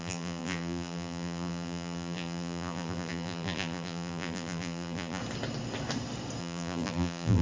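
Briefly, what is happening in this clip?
Small clicks and handling noises of a plastic soda bottle being drunk from.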